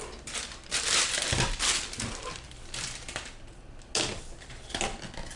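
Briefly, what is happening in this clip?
Packaging crinkling and tearing as an item is unwrapped by hand, in irregular rustles with a few sharper crackles.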